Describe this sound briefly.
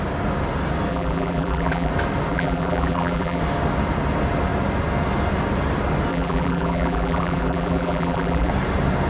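Grain pouring out of a Timpte hopper-bottom trailer's opened gate into the unloading pit: a steady rushing hiss that grows gradually louder as the gate is cranked open, over a steady low hum of machinery.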